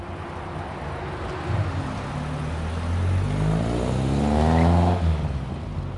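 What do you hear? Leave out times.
BMW E30 M3 Sport Evolution's 2.5-litre four-cylinder engine under hard acceleration, its note rising steadily in pitch.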